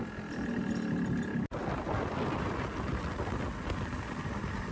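Motorcycle on the move: steady engine rumble mixed with wind buffeting on the microphone, broken by a sudden brief gap about one and a half seconds in.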